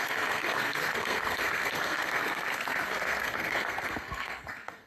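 Theatre audience and cast applauding, a dense patter of many hands that dies away about four seconds in to a few scattered claps.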